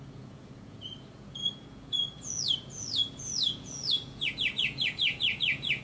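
A songbird singing: a few short high chirps, then a run of notes that each slide down in pitch, then a faster trill of short downward-sliding notes near the end.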